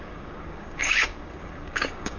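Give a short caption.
King crab leg shells being cracked open: a series of sharp cracks and snaps.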